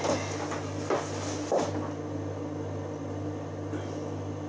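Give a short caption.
A man tasting beer.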